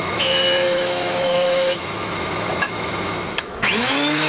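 Planer-jointer running as a board is fed on edge across its cutter block, a steady machine noise. About three and a half seconds in, after a sudden break, a benchtop thickness planer's motor starts up, its whine rising and then levelling off.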